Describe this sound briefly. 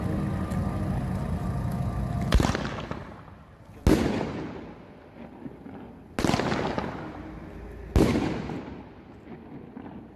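Fireworks going off.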